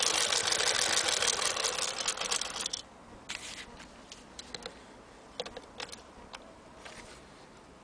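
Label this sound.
sewing machine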